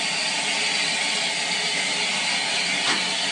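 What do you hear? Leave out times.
Steady loud steam hiss from the Southern Railway Bulleid Battle of Britain class steam locomotive 34070 Manston, standing.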